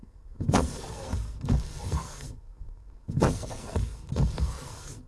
Sound effects > Vehicles
Ford 115 T350 - Windscreen wiper (further back)
2025, Tascam, Single-mic-mono, FR-AV2, August, 115, Van, Old, 2003-model, Vehicle, 2003, T350, SM57, Ford, A2WS, Ford-Transit, Mono, France